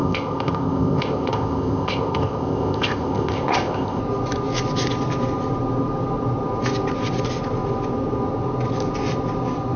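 Hot-glue gun and cardboard model pieces being handled: scattered light clicks and rustles, with one sharper click about three seconds in, over a steady hum.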